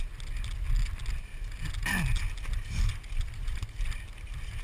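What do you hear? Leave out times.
Mountain bike riding fast down rough dirt singletrack, heard through wind rumble on the camera's microphone, with the rattle and knocks of the bike over the ground.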